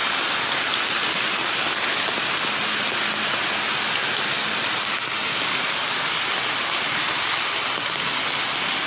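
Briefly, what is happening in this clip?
Steady rain falling on forest foliage, an even hiss with scattered drip ticks.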